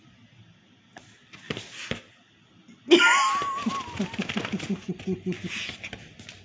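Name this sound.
laughter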